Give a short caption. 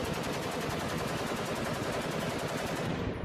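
Automatic gunfire in bursts of rapid shots: a run of short bursts.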